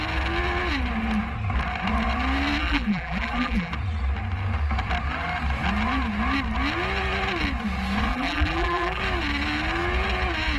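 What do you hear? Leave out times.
Superlite single-seat race car engine, heard from its cockpit. A few short throttle blips come first.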